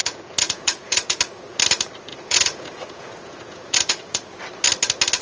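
Small signal relays on the Sound Skulptor MC624 monitor controller's board clicking as the relay test switches them, about two dozen sharp clicks in irregular quick runs with a pause of over a second near the middle. The relays are switching the volume attenuator's resistor network through its settings.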